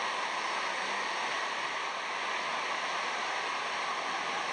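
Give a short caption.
Steady roar of several 6.5 hp rental karts racing round an indoor track, blended into one even noise with no single kart pass standing out.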